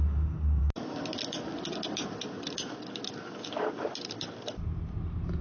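Irregular metallic clicks and clinks of a hand tool working a motorcycle's rear-axle chain-adjuster bolt, a few a second, from about a second in until near the end, with a low room hum before and after.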